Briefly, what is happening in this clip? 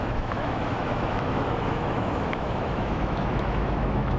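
A vehicle engine running steadily under a continuous rushing noise, with a few faint sharp clicks.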